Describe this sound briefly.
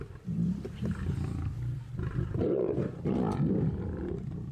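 Lions growling and snarling over a zebra kill while they feed, a near-continuous low rumble that swells and drops irregularly.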